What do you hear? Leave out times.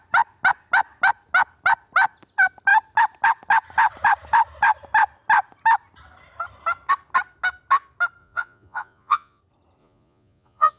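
Turkey calling.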